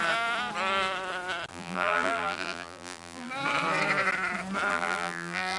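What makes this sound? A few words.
animal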